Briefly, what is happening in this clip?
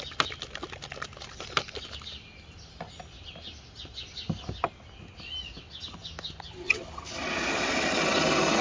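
Can of Loctite Tite Foam expanding foam spraying through its thin straw into a hole drilled in a hollow-core door.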